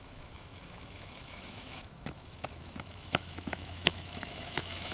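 Small mini dirt bike riding on asphalt: a faint hiss that grows louder toward the end, with a few sharp clicks scattered through it.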